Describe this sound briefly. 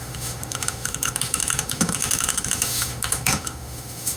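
Computer keyboard typing in several short bursts, with scattered single key or mouse clicks between them.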